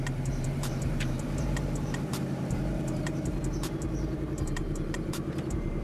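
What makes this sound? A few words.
car engine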